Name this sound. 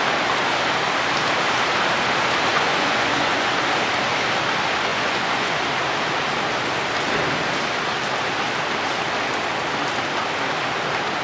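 rain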